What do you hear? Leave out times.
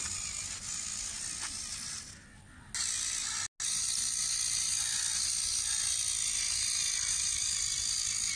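Small electric gear motors of a homemade model tractor running under the load of a filled trailer: a steady high whine with gear clatter.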